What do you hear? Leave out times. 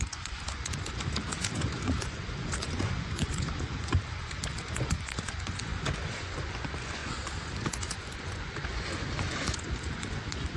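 Footsteps crunching through snow: irregular sharp crackles over a steady rustling hiss.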